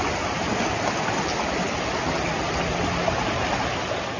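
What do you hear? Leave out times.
A rushing mountain river: a steady, even rush of flowing water.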